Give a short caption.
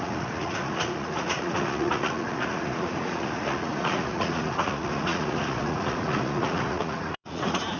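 Slow-moving passenger train heard from inside a coach, its wheels clattering and rattling over the joints of rough, poorly kept track, with a faint steady hum underneath.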